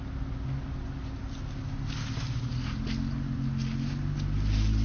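Jeep Wrangler JL Unlimited engine working under load as it crawls over rocks, its pitch rising and getting louder toward the end, with scattered crunches and clicks from the rocky ground.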